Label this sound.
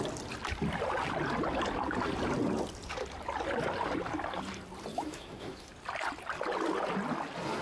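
shoreline ambience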